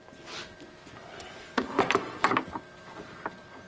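Clamps being fitted and tightened onto a wooden board: a quick cluster of knocks and clicks about two seconds in, then a few lighter clicks.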